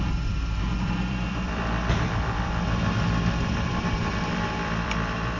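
Bench grinder's electric motor running steadily with no load, a steady hum, while a sawmill band blade is readied at the wheel. A couple of light ticks near the end.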